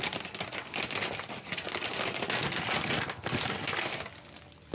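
Plastic and paper shopping bags rustling and crinkling as groceries are handled and pulled out, a dense crackle of many small clicks, with a short thud near the end.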